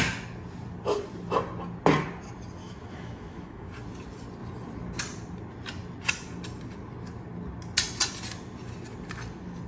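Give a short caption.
Thin stainless steel sheet panels of a flat-pack coffee dripper being slid apart and set down, clicking and clinking against each other and the table: about a dozen separate metallic clinks, some briefly ringing.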